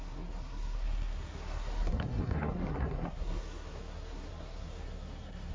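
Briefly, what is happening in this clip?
A 2019 Bryant Legacy Line heat pump's outdoor unit running in cooling mode: a steady hum from the compressor and condenser fan.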